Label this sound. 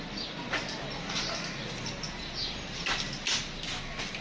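click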